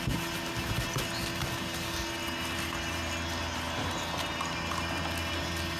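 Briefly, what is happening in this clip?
Puppies eating dry kibble from a metal tray: a handful of light clicks and knocks.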